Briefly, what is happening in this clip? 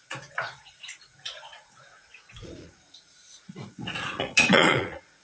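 Cooking at the stove: a wooden spoon knocking and scraping in a stainless steel pot, with clatters of pans and lids.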